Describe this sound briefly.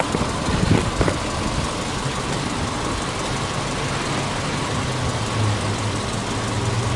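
Subaru Forester's flat-four boxer engine idling with the hood open.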